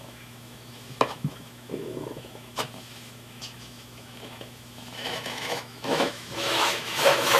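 A few small clicks and some light scratching as a craft knife scores painter's tape against a plastic ruler on a wooden board. Over the last few seconds comes a louder stretch of rubbing and scraping as the plastic ruler is slid across the board.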